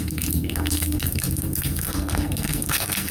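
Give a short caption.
A plastic-foil wrapper on a black sesame candy bar crinkling as it is twisted, torn open and peeled back by hand: a dense, irregular run of crackles.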